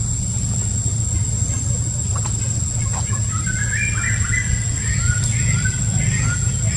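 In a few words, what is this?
bird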